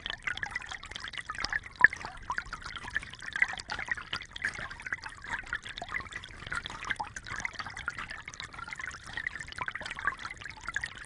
Indian Camp Creek, Foristell, Missouri, USA - Indian Camp Creek Hydrophone
A northern water snake curiously watched me make this hydrophone recording in Indian Camp Creek.